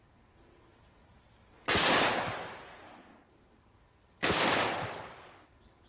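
Two rifle shots from a Ruger Mini-14 firing 55-grain full metal jacket 5.56 home loads, about two and a half seconds apart. Each crack is followed by a long echo that dies away.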